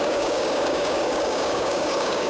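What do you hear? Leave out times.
Home-built turbocharger gas turbine running steadily under combustion.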